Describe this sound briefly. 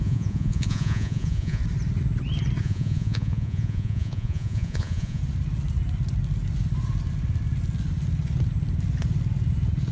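Steady low outdoor rumble, like wind on the microphone.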